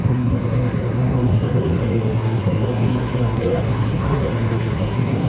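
Kintetsu 23000 series Ise-Shima Liner limited express pulling away from the platform, its traction motors whining and rising slowly in pitch as the train gathers speed, over a steady low rumble.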